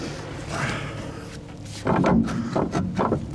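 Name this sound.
breathing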